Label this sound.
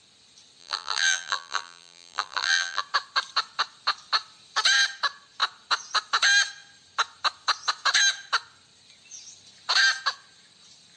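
chicken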